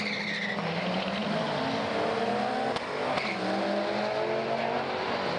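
A yellow Ford Mustang GT's V8 and a Mitsubishi Lancer Evolution launching off a drag-strip start line and accelerating hard side by side. The engine pitch climbs, then drops at gear changes about two and a half seconds in.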